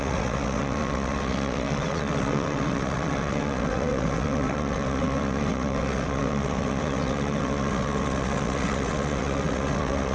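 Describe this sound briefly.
Machinery engines running steadily: a Caterpillar 312D hydraulic excavator working.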